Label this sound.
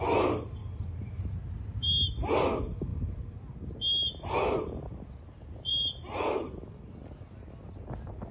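whistle and group shout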